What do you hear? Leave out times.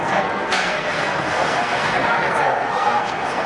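Spectators talking and calling out in an ice hockey rink.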